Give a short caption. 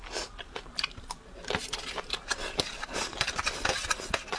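Metal spoon scraping and clinking against a stainless steel tray while scooping up chili oil, a dense run of short clicks and scrapes.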